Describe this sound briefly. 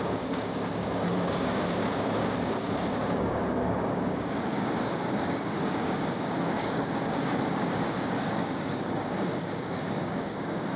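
Electric arc welding on the steel shaft and pillow-block assembly: the arc runs as a steady, even noise.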